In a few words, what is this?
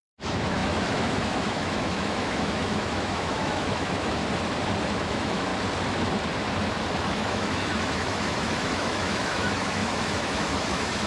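water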